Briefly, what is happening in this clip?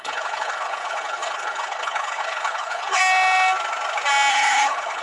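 Class 37 diesel locomotive sound file played from a LokSound 5 decoder through a series of small DCC model-railway speakers.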